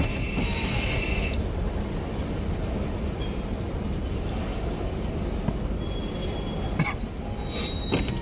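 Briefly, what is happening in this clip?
Freight train boxcars rolling past: a steady rumble of wheels on rail.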